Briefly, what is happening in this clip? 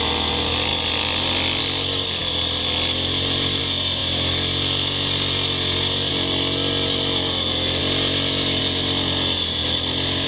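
ATV engine running under throttle while riding across snow.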